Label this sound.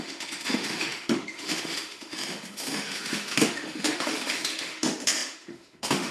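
plastic toys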